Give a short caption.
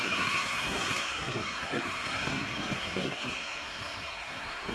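Embraer Legacy 600 business jet's twin rear-mounted Rolls-Royce AE 3007 turbofans running from directly behind, a steady high whine over a rough, fluctuating exhaust rumble.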